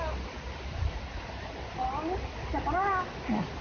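A child's faint, high-pitched voice making a few short utterances, about two seconds in and again near three seconds.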